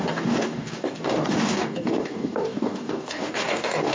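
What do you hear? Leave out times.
Dense, irregular crunching, clattering and scraping of broken concrete block, brick and wood debris underfoot as people walk over rubble.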